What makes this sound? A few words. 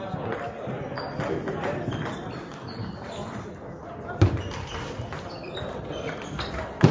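table tennis ball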